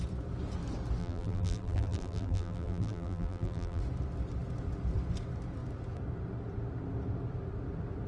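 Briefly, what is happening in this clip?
Car cabin sound while driving in rain: raindrops pattering on the windscreen and body over the steady rumble of road and engine noise.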